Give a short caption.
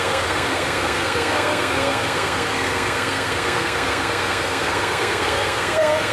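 Steady running noise of an Amtrak passenger train standing at a station during a brief stop, an even hum and hiss.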